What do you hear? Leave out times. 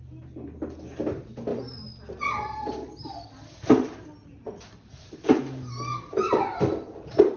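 A dog whining in short, high whimpers that bend up and down, again and again, among sharp clicks.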